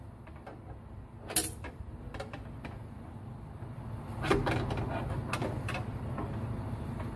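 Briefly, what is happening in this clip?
Scattered clicks and scrapes of a long-reach lockout tool being worked through the top of a truck's cab door, over a steady low hum.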